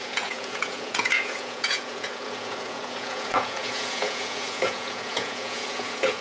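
Small onions and ground onion sizzling in hot oil in a non-stick pan while a metal spatula stirs and scrapes them. The spatula gives repeated short scrapes and taps, with one sharp knock against the pan a little past halfway.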